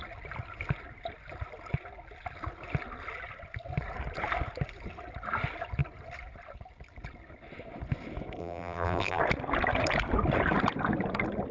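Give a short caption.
Swimming underwater heard from a body-worn camera: irregular water sloshing and knocks, loudest as the swimmer reaches and grabs the rock.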